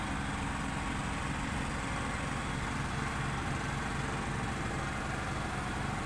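Komatsu PC200-8MO excavator's six-cylinder diesel engine idling steadily.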